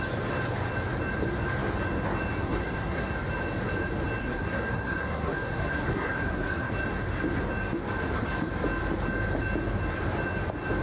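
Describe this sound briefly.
Aluminum coal hopper cars of a freight train rolling past at steady speed: a continuous rumble and clatter of steel wheels on the rails. A steady high ringing tone sits above the rumble.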